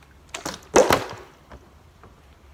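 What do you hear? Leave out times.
Plastic water bottle flipped and landing on a hard surface.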